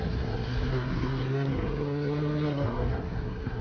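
Motorcycle engine running while riding, over a steady rush of wind noise. The engine note climbs slightly in pitch, then falls away about three seconds in.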